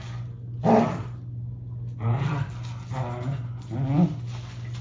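Dog growling in play, in about five short grumbling bouts, the loudest about half a second in.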